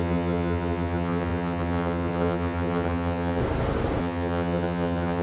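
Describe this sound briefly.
Steady low rumble of ship engines from a large container ship and the tug working on a towline at its stern, with a faint steady hum over it.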